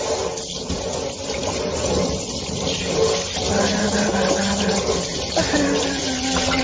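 Kitchen faucet running steadily through its spray head into the sink.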